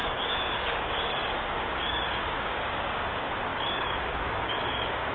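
Steady wind noise, with five short, high-pitched chirps scattered through it.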